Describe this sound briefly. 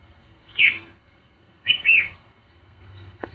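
Red-whiskered bulbul calling.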